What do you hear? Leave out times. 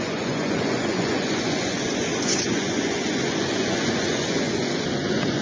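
Fast, turbulent river water rushing steadily.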